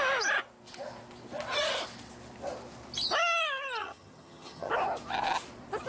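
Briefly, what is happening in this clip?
Young macaws calling: a run of short squawks.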